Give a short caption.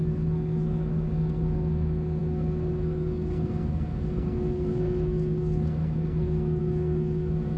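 Airbus A319 cabin noise on the ground: a steady low drone of the idling engines and air-conditioning, heard from inside the cabin.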